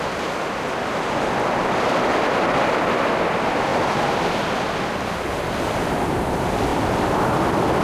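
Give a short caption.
Sea surf washing on a beach.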